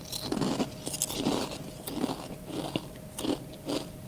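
Chewing a mouthful of Zapp's Voodoo kettle-style potato chips, one crunch about every half second.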